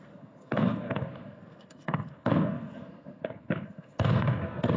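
Aerial firework shells bursting one after another: about seven sharp bangs, each trailing off in a rolling echo, the loudest about four seconds in.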